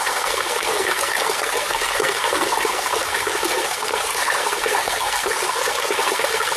成功里, Puli Township, Nantou County - stream
Small streams, In the middle of a small stream
Zoom H2n MS+ XY+Spatial audio